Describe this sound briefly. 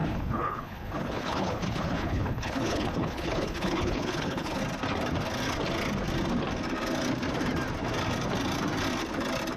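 Wind buffeting the microphone and water churning against the stern of a small boat, with chains and wooden shrimp-trawl boards clinking and knocking as they are handled. The knocks come again and again through the noise.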